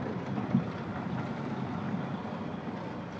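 A vehicle driving slowly, heard from inside the cabin: a steady low engine and tyre rumble as it pulls up over a snowbank to park.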